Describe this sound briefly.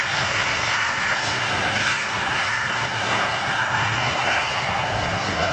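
Jet airliner engines at takeoff power on the runway, a loud steady roar.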